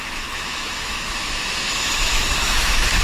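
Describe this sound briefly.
Whitewater rapids rushing around a kayak as it runs them, a steady hiss of churning water.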